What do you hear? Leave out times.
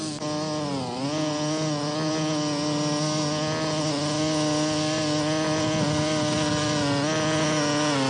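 Stihl multi-tool power head with its edger attachment running as the blade slices a line through thick turf, the engine note rising and dipping with the load.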